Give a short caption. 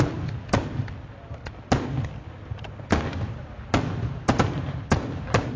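Aerial firework shells from a St. Mary Fireworks display bursting in quick, uneven succession: about a dozen sharp bangs, each trailing off in a short echo, over a low continuous rumble.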